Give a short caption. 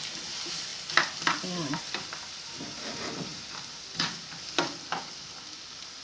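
Diced onion sizzling in hot oil in a nonstick frying pan, with a steady high hiss. A spatula stirs it now and then, scraping and knocking against the pan in short, irregular strokes.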